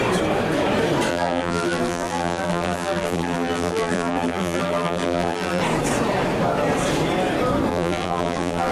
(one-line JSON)
{"title": "Safeco Cafeteria - Cafeteria", "date": "1998-10-26 11:37:00", "description": "The sound level gradually builds as a big corporate lunch room fills up. What begins as individual diners morphs into an amorphous sea of white noise, a comforting wash of undifferentiated humanity.\nMajor elements:\n* Patter\n* Dishes, glasses and silverware\n* Chairs and trays\n* Ice dispenser\n* Microwave ovens\n* A cellphone\n* One diner realizes she's being recorded", "latitude": "47.66", "longitude": "-122.31", "altitude": "62", "timezone": "America/Los_Angeles"}